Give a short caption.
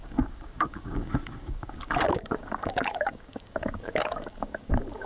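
Water sloshing, gurgling and splashing against a waterproof camera housing at the sea surface, with irregular sharp splashes and knocks.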